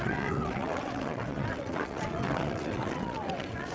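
Overlapping chatter of spectators' voices at a youth baseball game, with a few sharp clicks, ending in a louder voice call from the plate umpire.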